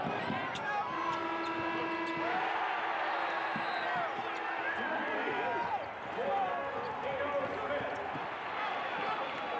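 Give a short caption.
Basketball game sound in a large arena: the ball dribbling on the hardwood court and sneakers squeaking, over steady crowd noise and shouting.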